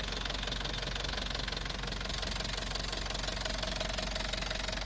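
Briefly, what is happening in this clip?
Fiat Ducato 2.5 TDI four-cylinder turbodiesel idling with a steady diesel clatter, heard up close in the open engine bay.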